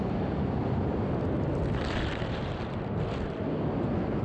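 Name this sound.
waterfall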